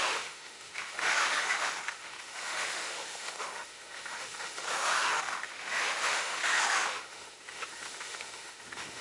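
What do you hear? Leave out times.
Skis carving on packed snow: a hissing scrape that swells and fades in about six surges, one with each turn.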